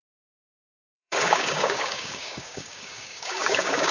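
Silence for about the first second, then a homemade canoe being paddled: the paddle swishing and splashing through lake water, dripping, with a few low knocks, and a louder stroke near the end.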